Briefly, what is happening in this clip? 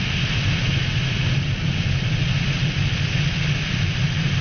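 Helicopter in flight: steady, loud engine and rotor noise.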